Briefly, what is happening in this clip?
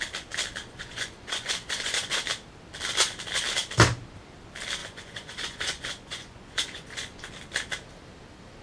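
Valk 3M speedcube being turned very fast.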